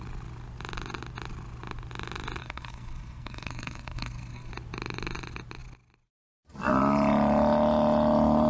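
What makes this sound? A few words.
cat, buffalo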